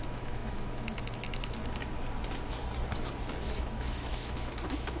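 Fingers handling and turning a small cardboard retail CPU box: a run of light clicks, taps and rustles, over a low steady hum.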